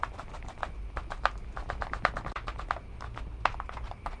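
A kitchen knife chopping green chillies on a cutting board: quick, uneven knocks of the blade on the board, several a second.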